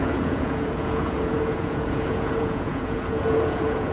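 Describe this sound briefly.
Airbus A320-family airliner's jet engines rumbling steadily as it flies past on final approach, with a steady mid-pitched tone running through the noise.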